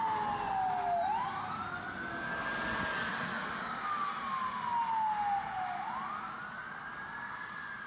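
Emergency vehicle siren sounding a slow wail: the tone falls gradually, sweeps quickly back up and falls again, about once every five seconds. It fades as the vehicles drive away.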